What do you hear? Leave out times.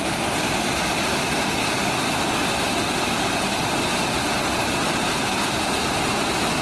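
Floodwater rushing through the openings of a concrete sluice gate and churning white where it falls, a steady loud rush of water.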